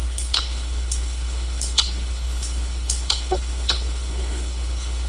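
Computer mouse clicking about five times, sharp single clicks spaced a second or so apart, with three close together in the second half, over a steady low electrical hum.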